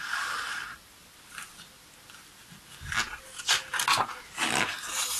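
Paper page of a picture book handled and turned, with crisp crackles and rustles in the second half. A soft hiss comes at the start.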